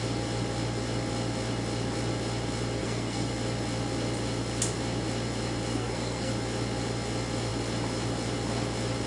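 Steady low hum of room noise, with a single short crack about five seconds in as a boiled crawdad's shell is broken open by hand.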